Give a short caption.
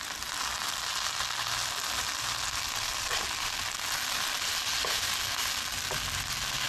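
Hash browns frying in oil in a pan: a steady sizzling hiss as they brown to a crust, with a few faint clicks.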